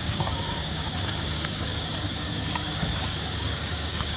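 Steady forest ambience: a constant high-pitched insect drone with a low rumble beneath it and a few faint ticks.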